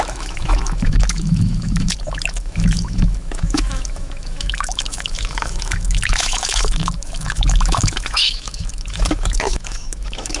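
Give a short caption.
Wet mud and shallow muddy water being worked by hands and feet: irregular squelching, sloshing and trickling as the mud is dug through by hand for fish.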